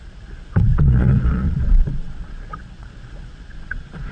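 A canoe being paddled: a sharp knock about a second in, then about a second of low rushing water noise from the paddle stroke against the canoe.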